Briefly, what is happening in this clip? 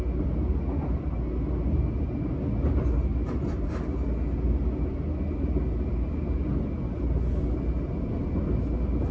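Running noise inside a Seibu 10000 series electric train car (Hitachi IGBT inverter) travelling at speed. A steady low rumble of wheels on rail is overlaid by many sharp clicks that come in clusters.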